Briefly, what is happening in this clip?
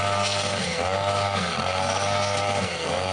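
Backpack brushcutter engine running at high revs with a bladed cutter.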